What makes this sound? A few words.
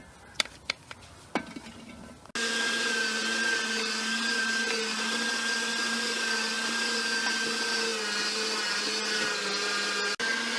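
meat grinder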